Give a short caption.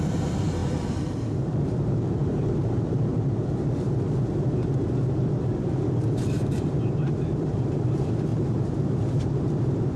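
Airbus A330-300 cabin noise in cruise flight: a steady low rush of airflow and Rolls-Royce Trent 772B engines.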